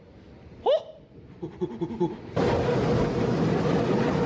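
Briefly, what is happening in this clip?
Galvanised grain conveyor at a load-out bin running empty.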